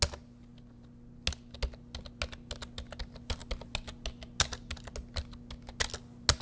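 Typing on a computer keyboard: irregular key clicks, sparse at first and coming quicker from about one and a half seconds in, over a faint steady hum.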